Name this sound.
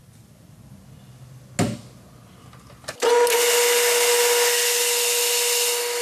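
lathe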